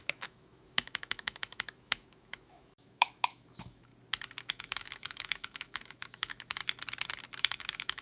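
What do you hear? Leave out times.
Typing on an Akko ACR Pro Alice Plus mechanical keyboard with Akko Crystal switches, a polycarbonate plate and stock ASA keycaps: fast runs of keystroke clacks.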